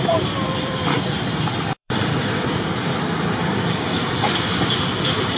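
Outdoor ambience: a steady wash of noise with indistinct voices of people in the distance and a short high chirp near the end. The sound drops out for an instant about one and a half seconds in.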